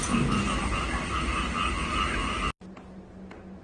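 A steady, evenly pulsing chorus of animal calls that cuts off abruptly a little under three seconds in. After the cut there is low-level room sound with a faint steady hum.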